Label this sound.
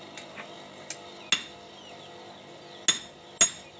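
hammer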